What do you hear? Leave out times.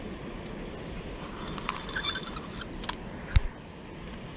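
Zebco 33 spincast reel cranked to bring in a hooked fish.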